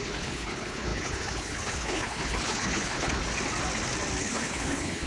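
Road traffic: vehicle engines running under a steady rush of road and wind noise, with a pulsing low rumble.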